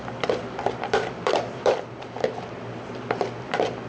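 Someone chewing a mouthful of Froot Loops cereal soaked in eggnog, heard as a run of short, irregular crunches.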